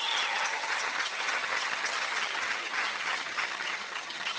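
Audience clapping in a large hall, with a brief high-pitched cheer right at the start; the clapping slowly fades.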